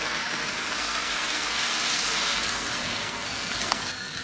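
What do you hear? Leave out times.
HO-scale model trains running on track.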